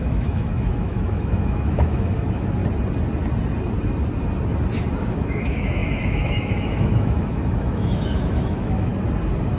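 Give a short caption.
Car assembly-line factory ambience: a steady low machinery rumble.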